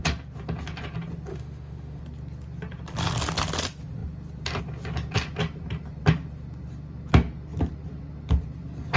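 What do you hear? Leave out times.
A deck of tarot cards being shuffled by hand.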